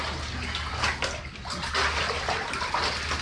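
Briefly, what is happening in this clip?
Seawater sloshing and splashing as a man ducks under the surface.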